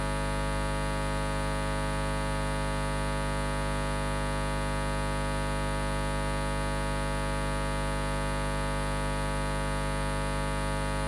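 Steady electrical mains hum with a dense stack of overtones, unchanging throughout, with no other sound rising above it.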